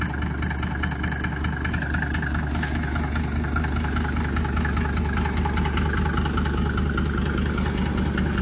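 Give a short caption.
1992 Mercedes-Benz 300D turbo diesel engine idling steadily, growing gradually louder.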